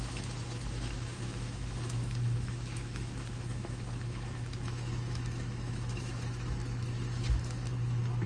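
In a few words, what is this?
frying egg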